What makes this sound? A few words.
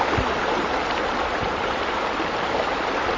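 water spillway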